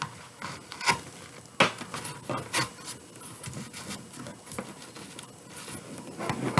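Hands handling a foam-board cutout face and a burlap wreath on a cutting mat: irregular light taps and clicks, with rubbing and rustling in between.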